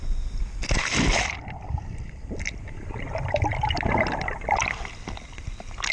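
Sea water splashing and gurgling around a waterproof camera as it dips in and out of the surface. There is a loud splash over half a second in, bubbling and crackling in between, and two more splashes near the end.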